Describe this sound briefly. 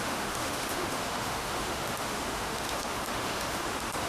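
Steady rain: an even hiss with frequent scattered drop ticks.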